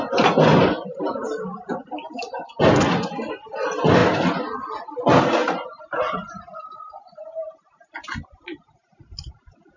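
Men talking, which the speech recogniser did not transcribe, with a few heavy metal knocks from a truck's steering knuckle being handled on its kingpin.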